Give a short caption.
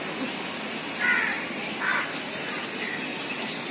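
Chickens foraging: a white chicken pecking at a half coconut shell on bare earth.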